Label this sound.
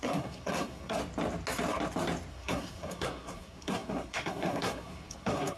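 spoon stirring pot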